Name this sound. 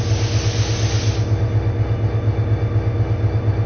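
diesel locomotive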